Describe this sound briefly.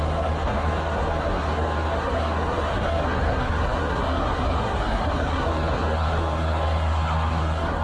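Scania 164L 580 V8 diesel on open exhaust pipes, cruising with a steady deep drone inside a road tunnel, mixed with tyre and air noise as the camera runs alongside.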